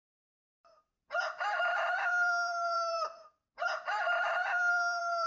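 A rooster crowing twice in a row, each crow a long call of about two seconds.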